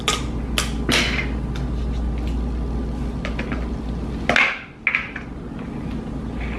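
Kitchen scissors snipping and cracking through crab leg shells: a few sharp snaps near the start, the loudest crack a little past the middle, then a couple of quick clicks.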